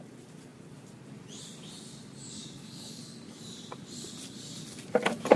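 A young macaque squeals in several short, sharp cries near the end as an adult holds it down. Under them a high chirring runs from about one and a half seconds in.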